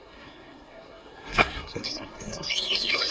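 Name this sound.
bird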